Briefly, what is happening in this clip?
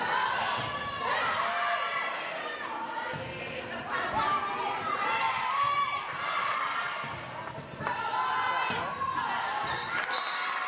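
Volleyball rally in a gym: several sharp hits of the ball under constant shouting and cheering from players and spectators, all echoing in the large hall.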